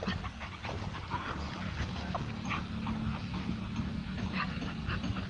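Labrador dog panting while sparring with a rooster, with short scattered scuffing sounds over a steady low rumble.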